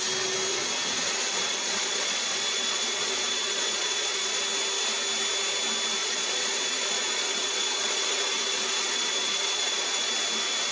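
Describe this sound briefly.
Table saw running with a steady high whine.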